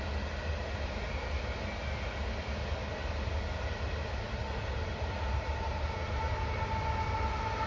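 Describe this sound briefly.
CN Rail freight train of covered hopper cars rolling steadily across a bridge, a continuous low rumble of wheels on rail over the rush of river rapids.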